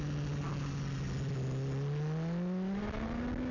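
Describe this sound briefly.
BMW S1000RR sportbike's inline-four engine.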